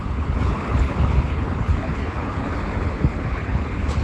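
Outdoor background noise: a steady low rumble of wind on the microphone over the hum of road traffic.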